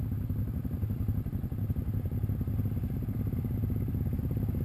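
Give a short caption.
Off-road vehicle engine running steadily at low trail speed.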